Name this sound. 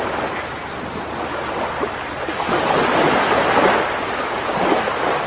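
waves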